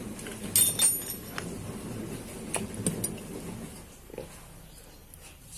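Angle grinder being pulled apart by hand, its gearbox head and armature drawn out of the motor housing: scraping and rubbing of metal and plastic parts, with a few sharp metallic clinks about half a second in and again around two and a half seconds in.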